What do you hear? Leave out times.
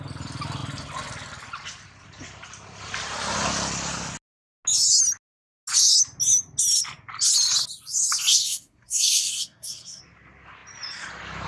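A young long-tailed macaque cries in a run of loud, short, shrill squeals. Before and after the squeals, motorbikes pass with a rising and fading rush of engine and tyre noise.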